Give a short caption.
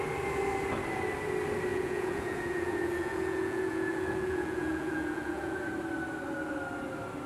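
Tokyu 8500 series electric train heard from inside the car: its traction motors and gears whine over the running rumble, the whine falling steadily in pitch as the train slows.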